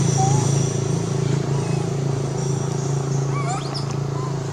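A steady low engine hum runs throughout, with a few short high animal chirps over it and a rising squeak-like call near the end.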